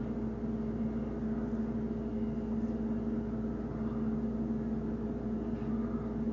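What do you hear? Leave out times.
Steady low electrical-sounding hum at one constant pitch, with a few faint small ticks.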